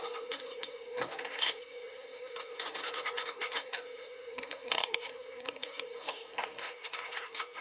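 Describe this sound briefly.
Steel forge parts clinking, knocking and scraping as they are handled and fitted.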